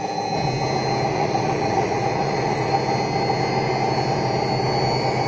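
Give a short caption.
Front-loading washing machine spinning its empty drum at speed.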